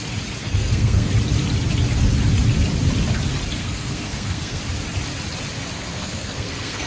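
Thunder rumbling, coming in about a second in, loudest for the next two seconds and then slowly fading, over the steady hiss of falling rain.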